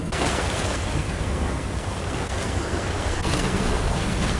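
Sea swell washing and breaking against a rocky shore, with wind noise on the microphone; the wash fills out a little after about three seconds.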